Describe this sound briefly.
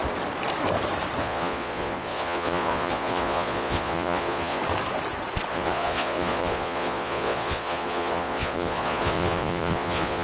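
Water splashing from a swimmer's front-crawl arm strokes and kicks in a pool: a steady wash of water noise broken by frequent short, sharp splashes.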